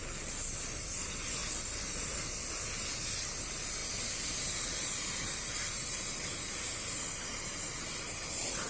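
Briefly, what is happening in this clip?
Oxy-propane cutting torch hissing steadily while it cuts into a steel mower gearbox and pulley, throwing sparks.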